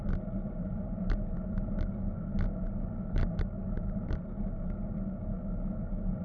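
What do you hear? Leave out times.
Steady rumble of wind and road vibration picked up by a camera mounted on a moving bicycle, with sharp clicks and knocks scattered throughout as the bike and its mount jolt over bumps in the road.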